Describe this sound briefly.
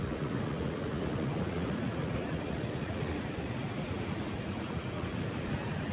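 Steady rushing of the flooded Indus pouring through Taunsa Barrage's gates.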